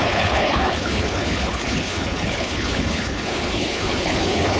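Steady seaside ambience: the sea washing at the shore, with wind rumbling on the microphone.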